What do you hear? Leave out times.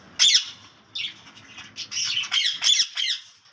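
White ringneck parrot calling in rapid bursts of shrill squawks and chirps, broken by short pauses.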